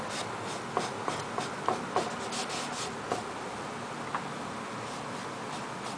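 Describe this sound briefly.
Paint-laden sponge dabbing and rubbing on a painting surface.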